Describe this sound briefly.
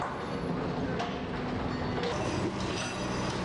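Diesel construction machinery, a backhoe and a trench compactor, running steadily.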